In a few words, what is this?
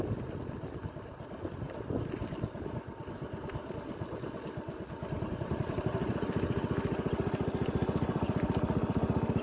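motorcycle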